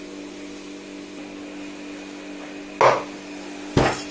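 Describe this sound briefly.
Metal baking pan scraping as it is slid off a wooden cutting board, ending in a click.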